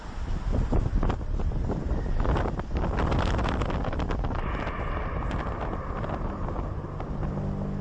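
Wind buffeting a handheld camera's microphone in gusts, with crackling pops. Near the end a low, steady drone with several stacked overtones sets in: the horn-like 'strange sound' that this beach recording is circulated for.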